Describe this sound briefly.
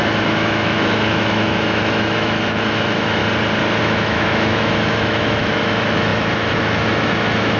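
Speedboat engine running steadily at speed with water rushing, towing a water-skier.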